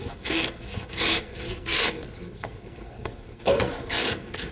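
A butcher's hand meat saw rasping back and forth through a hog's leg as the foot is cut off the ham. The strokes come in an even rhythm of about one every 0.7 s, with a short lull a little before three seconds in and a harder stroke just before four seconds.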